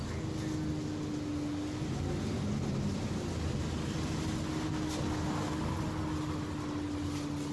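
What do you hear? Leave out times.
Alexander Dennis Enviro400H hybrid double-decker bus heard from inside while under way.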